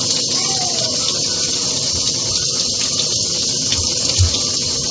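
Kitchen faucet running steadily into the sink, with a soft low knock about four seconds in.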